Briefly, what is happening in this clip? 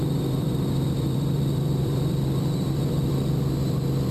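Helicopter engine and rotor noise heard from inside the cabin during lift-off and climb: a loud, steady low hum with a faint high whine creeping slowly upward in pitch.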